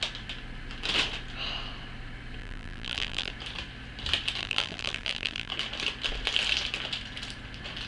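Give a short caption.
Plastic cereal-box liner bag crinkling and rustling as it is pulled open and handled, with the cereal inside rattling.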